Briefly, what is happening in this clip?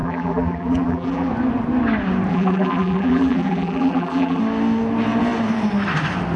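Rally car's engine revving hard and dropping back as it is driven through tight turns.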